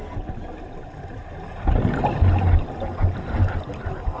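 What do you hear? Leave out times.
Scuba diver's regulator underwater.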